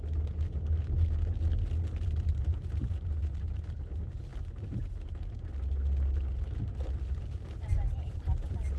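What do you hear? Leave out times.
Inside a car driving on a wet road in rain: a steady low engine and road rumble.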